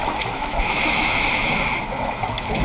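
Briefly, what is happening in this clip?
Scuba diver breathing through a regulator underwater.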